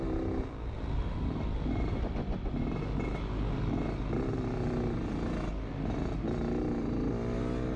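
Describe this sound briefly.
Yamaha RX-King 135cc two-stroke single-cylinder motorcycle engine accelerating hard several times. Its pitch climbs steeply.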